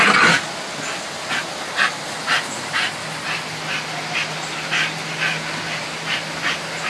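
A dog gives one short, loud bark-like sound at the start, then pants in quick, even bursts about twice a second, over a steady hiss of rain.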